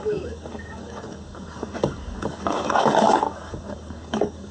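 Hands pressing and kneading a thick block of slime, with a burst of handling noise about three seconds in and two short clicks near the end.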